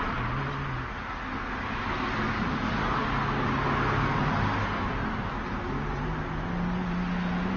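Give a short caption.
Background street traffic: a steady wash of road noise with the low hum of vehicle engines passing, their pitch drifting as they come and go.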